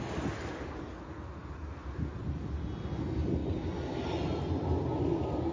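A tram running on its rails, a steady rumble that grows louder in the second half, with a faint whine coming in about three and a half seconds in.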